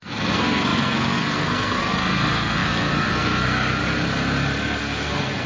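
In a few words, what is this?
motorcycle engine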